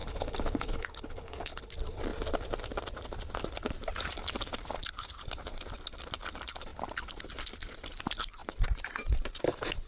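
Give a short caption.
Close-miked chewing and lip-smacking of a big mouthful of rice and curry, a dense run of wet clicks and squelches, with fingers mashing rice on the plate.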